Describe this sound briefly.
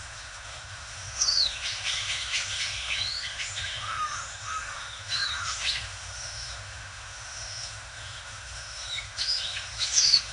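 Small songbirds calling with short, high chirps in scattered runs, a few lower sweeping notes among them.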